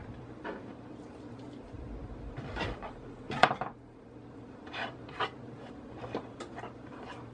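Hands mixing diced raw chicken and sliced garlic in a glass baking dish: irregular light knocks and rubbing against the glass, the loudest about two and a half to three and a half seconds in.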